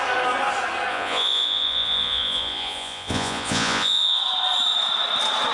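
A sports whistle blown twice, steady and shrill: a blast of about a second, then a longer one of nearly two seconds, with two sharp thuds between them. Players' voices carry in the echoing sports hall underneath.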